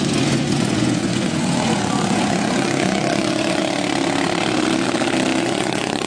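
Engines of racing riding lawn mowers running hard as several mowers circle a dirt track, a steady engine drone whose pitch dips and climbs again in the middle as one mower comes round and heads toward the fence.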